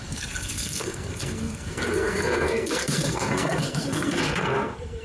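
Water sloshing and splashing as metal plates and pots are rinsed in pond water, with a few sharp clinks of metal on metal, the loudest about two and a half seconds in.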